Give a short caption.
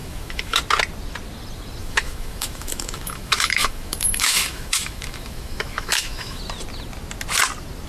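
Sharp metal clicks and clacks of an AR-15 pistol's action being worked by hand to clear a jam, with a case stuck backwards in the ejection port: about ten separate strokes.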